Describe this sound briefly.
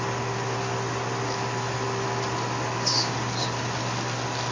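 HO scale model trains running on layout track: a steady hum with faint light ticking.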